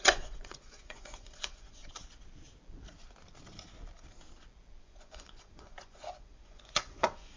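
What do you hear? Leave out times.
A small cardboard box being opened and unpacked by hand: flaps folding open and cardboard rustling and scraping, broken by sharp clicks and taps.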